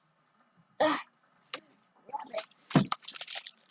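A child's short "uh", then from about two seconds in the irregular crinkling and rustling of a clear plastic bag being grabbed and handled, with one harder bump about three seconds in.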